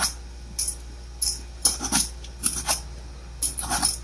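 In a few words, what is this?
vegetable peeler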